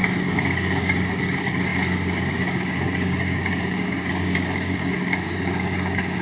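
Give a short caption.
Rice combine harvester's diesel engine running steadily under load as the machine cuts and threshes rice. It is a constant drone with a slow, regular throb.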